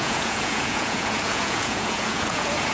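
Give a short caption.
Steady, even outdoor hiss of the kind made by rain or rushing water.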